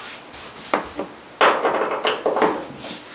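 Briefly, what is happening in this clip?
Screwdriver backing the screws out of the sheet-metal front panel at the bottom of a gas dryer: a run of short, irregular scraping and rubbing sounds with small clicks.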